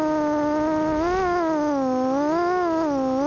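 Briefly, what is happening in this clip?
FPV quadcopter's motors and propellers whining, recorded by its own onboard camera. The pitch holds fairly steady.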